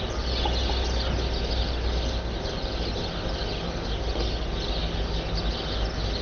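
Small birds chirping and twittering in many quick short notes, over a steady low rumble.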